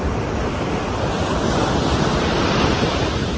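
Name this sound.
ocean surf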